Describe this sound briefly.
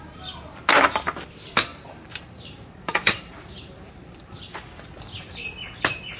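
Sharp knocks of wood on wood, about eight of them spread out.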